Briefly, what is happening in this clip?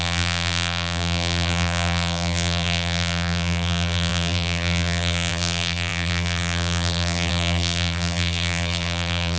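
Short SC7 Skyvan 3's twin Garrett TPE331 turboprops running as it taxis past, a steady propeller drone with a turbine whine and hiss on top. The sound fades as the aircraft moves away.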